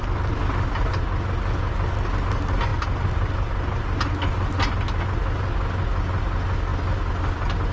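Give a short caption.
YuMZ-6L tractor's four-cylinder diesel engine idling steadily, with a few faint clicks.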